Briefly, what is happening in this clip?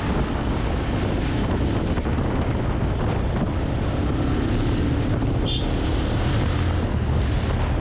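Heavy wind buffeting on the microphone of a motorcycle riding at speed, with the bike's engine running under it.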